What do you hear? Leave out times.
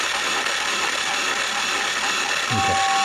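Battery-operated toy train's electric motor and plastic gearbox running steadily, with a continuous whirring gear rattle.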